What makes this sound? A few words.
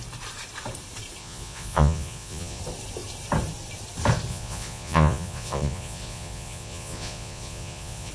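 frying oil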